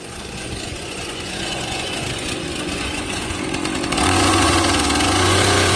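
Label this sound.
chainsaw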